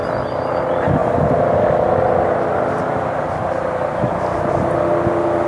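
Approaching MBB/Kawasaki BK 117 twin-engine rescue helicopter, not yet close: a steady drone of turbines and rotor with several held humming tones.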